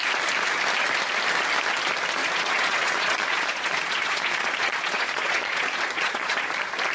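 An audience applauding: many people clapping at once at a steady level.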